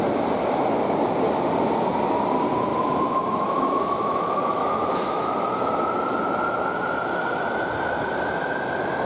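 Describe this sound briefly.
Subway electric train accelerating along an underground platform: wheel and running rumble.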